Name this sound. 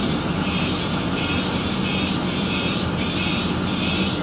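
insects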